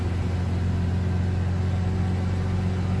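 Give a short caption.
Diesel engine of a Mercedes-Benz 1218 truck running steadily under way, a loud low drone heard from inside the cab.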